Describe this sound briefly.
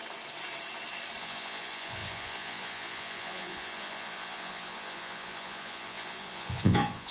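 Chopped onions and sliced green chillies sizzling steadily in hot oil in a pan.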